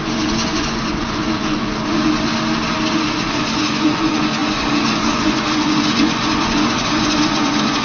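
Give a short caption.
Claas Jaguar forage harvesters chopping maize: a steady heavy engine drone with a held whine of several tones on top.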